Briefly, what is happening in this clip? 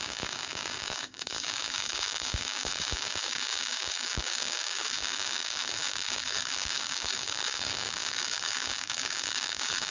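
MIG welding arc laying a fillet weld on 6 mm steel plate.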